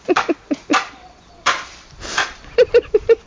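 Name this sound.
bleep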